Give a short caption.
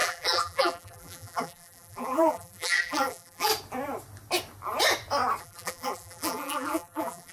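Small puppy yapping at its own reflection in a mirror.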